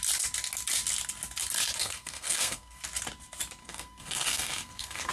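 Foil trading-card booster pack wrapper being opened in the hands, crinkling in a run of irregular crackly bursts.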